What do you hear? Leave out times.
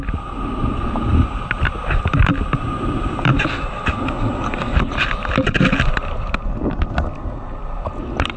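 Underwater sound picked up by a diver's camera: a steady high hum under an irregular gurgling wash of bubbles, with scattered sharp clicks and knocks, several louder ones standing out.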